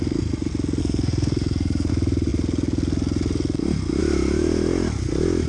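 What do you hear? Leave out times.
Off-road dirt bike engine, close up from the onboard camera, revving hard and falling back again and again as the throttle is opened and shut.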